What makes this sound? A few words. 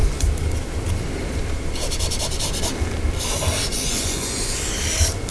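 paintbrush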